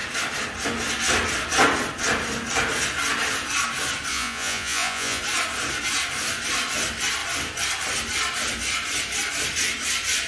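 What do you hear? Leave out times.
Vixen body file rasping across the bare sheet steel of a 1936 Chevy truck fender, stroke after stroke, laying a scratch pattern that shows up the remaining low spots in the dent repair.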